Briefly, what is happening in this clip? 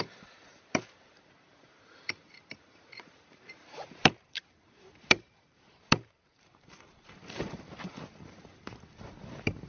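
Axe chopping through a dead fallen log.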